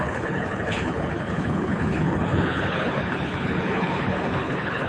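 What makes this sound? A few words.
ship horn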